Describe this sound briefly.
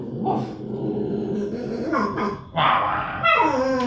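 Staffordshire bull terrier puppy barking: three short yappy barks.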